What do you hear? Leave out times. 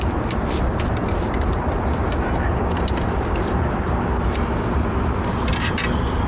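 Steady low rumble of city road traffic, with scattered light clicks and taps throughout.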